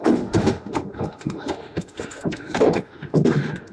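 Irregular knocks and clatter as a landing net holding a freshly caught fish is lifted aboard and set down on a boat's deck, the net's frame and pole knocking against the hull and deck.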